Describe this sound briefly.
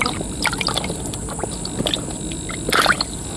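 Water sloshing and splashing in a small mesh-walled keep box of caught climbing perch as a hand stirs the water and lifts a fish out, with a few short splashes.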